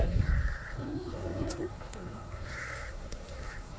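Crows cawing twice, one short harsh call about half a second in and another about three seconds in, over a steady low wind rumble. A wavering voice is heard briefly between the calls.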